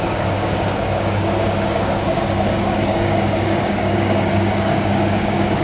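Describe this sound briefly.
Induction hob running with a steady low hum and fan noise, under the hiss of a covered pan of greens and shrimp cooking.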